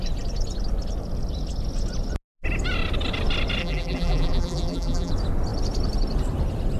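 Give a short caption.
Nature ambience: birds chirping and other animal calls coming and going over a steady low rush.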